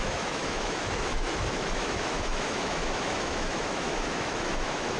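Fast mountain river running over rapids: a steady rush of water, with occasional low thumps of wind on the microphone.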